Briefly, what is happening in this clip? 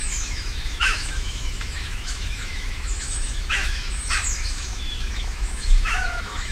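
A flock of small birds in a leafy tree chirping and calling all at once, a continuous overlapping chatter of short, quick calls. A steady low rumble runs underneath.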